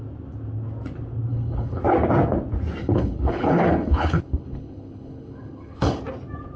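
Hands pressing and rubbing clear adhesive tape onto an inflated latex balloon, a rubbery rubbing noise in two spells, then one sharp click about five and a half seconds in.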